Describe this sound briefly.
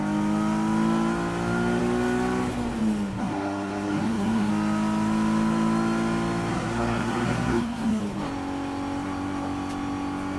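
Nissan 350Z race car's 3.5-litre V6 engine, heard inside the cabin, pulling hard at full throttle. Its note climbs steadily and drops sharply at each upshift, a few times over.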